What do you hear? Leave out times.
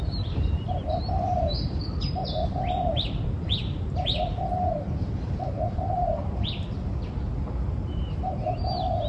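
Spotted dove cooing.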